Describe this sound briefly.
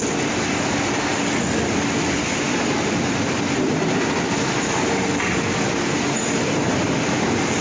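Plastic injection moulding machine and conveyor running: a loud, steady mechanical noise.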